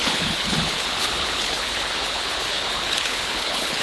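Steady, even hiss of wet snow falling through the forest, sounding like light rain.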